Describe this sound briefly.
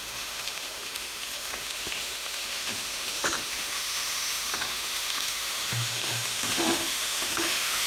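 Tomato-onion masala sizzling as it fries in hot oil in a pan.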